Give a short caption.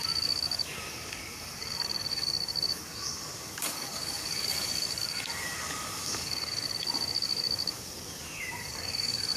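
An insect calling.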